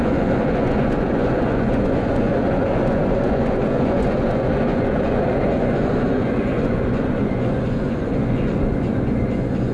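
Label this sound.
car interior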